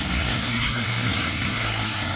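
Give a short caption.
Gas-powered one-man earth auger's small two-stroke engine running hard as the auger bores into lawn soil.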